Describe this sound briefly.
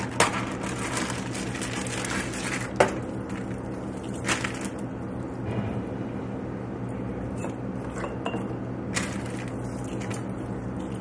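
Plastic zip-top freezer bags crinkling and rustling as wet, thawed roasted red peppers are squished and pulled out of them, with scattered clinks from glass mason jars. A steady low hum runs underneath.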